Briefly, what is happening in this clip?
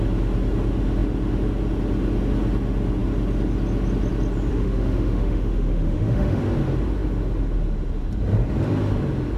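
1996 Chevy Tahoe's V8 engine idling steadily.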